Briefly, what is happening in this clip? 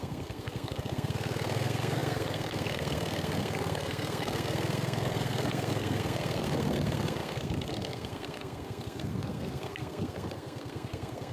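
Motorcycle engine running at low speed on a rough dirt track, the throttle opening and easing off several times so the engine note rises and falls.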